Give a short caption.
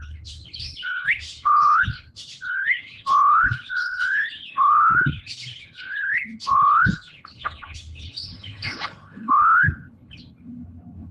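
Indian ringneck parakeet calling.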